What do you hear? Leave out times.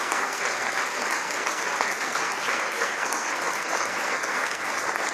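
A large audience applauding steadily, many hands clapping at once.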